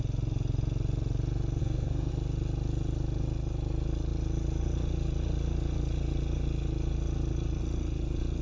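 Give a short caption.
ATV engine running as it rides along a wet, rocky dirt trail.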